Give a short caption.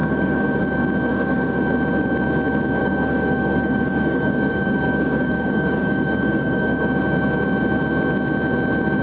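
Cabin noise of a YS-11 airliner in cruise, its two Rolls-Royce Dart 10 turboprop engines running steadily: a low rumble with a steady high whine on top, heard from inside the cabin.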